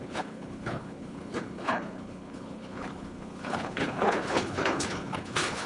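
Sheet-metal dryer cabinet being cut at a corner with hand cutters and pried apart: a few sharp snips and clicks, then a louder run of metal clattering, scraping and flexing near the end.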